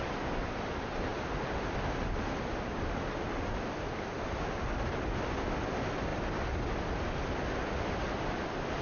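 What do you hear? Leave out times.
Ocean surf breaking and washing up a sand beach: a steady wash of waves that swells and eases.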